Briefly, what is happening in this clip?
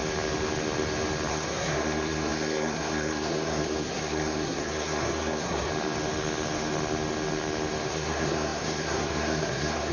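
Beechcraft King Air 200's twin PT6A turboprop engines running as the plane taxis, a steady high turbine whine over the propellers' drone.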